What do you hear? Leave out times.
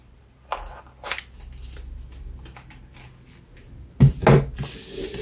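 Paper-wrapped soap bars being handled on a wooden desk.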